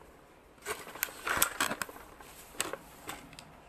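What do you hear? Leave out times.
Clear plastic blister tray crinkling and crackling as it is handled and flexed while a toy robot figure is worked out of it, in three bouts with quieter pauses between.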